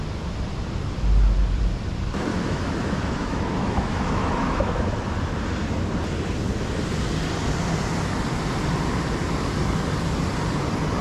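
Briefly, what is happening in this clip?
Steady rushing of a waterfall pouring over a mill dam.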